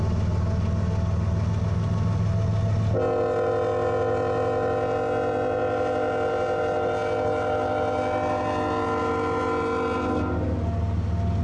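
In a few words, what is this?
train horn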